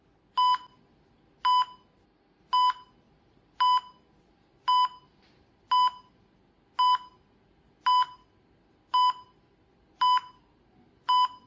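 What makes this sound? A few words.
patient monitor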